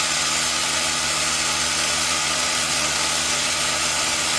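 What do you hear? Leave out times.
Drillcom hydraulic drifter (top-hammer rock drill) on a drill rig, drilling rock: a loud, steady, unbroken mechanical din with no pauses.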